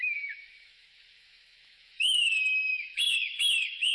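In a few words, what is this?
whistle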